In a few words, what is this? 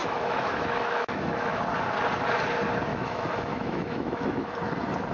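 helicopter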